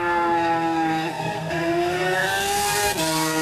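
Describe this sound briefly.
Vehicle engine accelerating along the road, its pitch climbing and stepping down through several gear changes.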